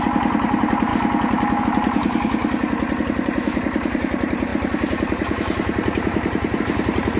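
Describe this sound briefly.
Small stationary engine driving a drum concrete mixer, running loudly at a constant speed with a rapid, even beat.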